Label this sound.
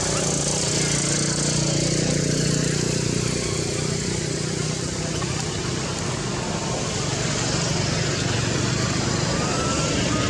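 engine rumble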